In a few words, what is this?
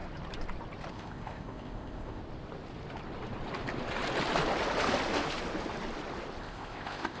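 waves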